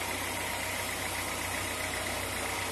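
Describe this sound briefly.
Sawmill machinery running steadily.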